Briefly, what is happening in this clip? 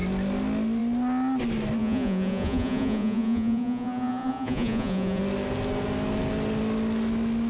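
Acura RSX Type-S's 2.0-litre four-cylinder engine under hard acceleration, heard from inside the cabin.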